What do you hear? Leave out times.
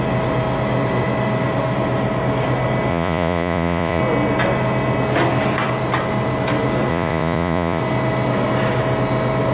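2015 Tauring Delta 60 CNC angle bending roll running, rolling aluminium strip into a ring: a steady drone with a constant tone.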